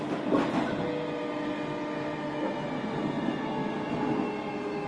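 JR Kyushu 305 series electric train heard from inside a motor car while running: the Toshiba permanent-magnet synchronous motors and VVVF inverter give several steady whining tones over the rumble of wheels on rail. A brief knock from the wheels comes about half a second in.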